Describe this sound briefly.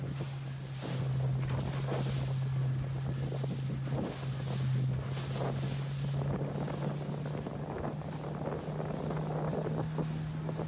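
A motorboat engine running steadily at a low pitch, with wind buffeting the microphone and water rushing past in gusts.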